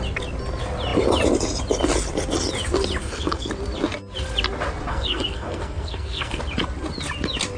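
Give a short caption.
Close-up eating sounds from a meatball and noodle soup: chewing, wooden spoons clicking against ceramic bowls, and wet slurps.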